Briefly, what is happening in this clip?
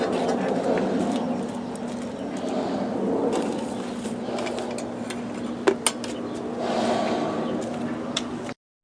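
A small air blower feeding the foundry furnace, running with a steady hum and a rush of air that swells and fades.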